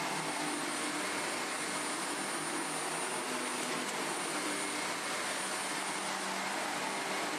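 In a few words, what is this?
vacuum cleaner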